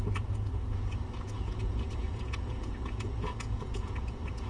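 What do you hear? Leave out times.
Cat eating from a metal bowl.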